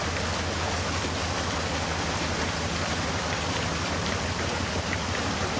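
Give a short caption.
Narrowboat's diesel engine running slowly, a low steady hum, as the boat moves forward through the lock, under a loud steady hiss of rushing water.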